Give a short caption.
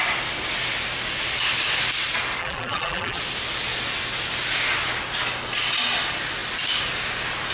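Irregular rustling and scraping of paper sheets being handled near the floor, with several sharp small clicks.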